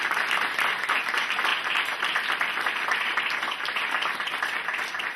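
Audience applauding in a lecture hall, dense steady clapping that dies away near the end.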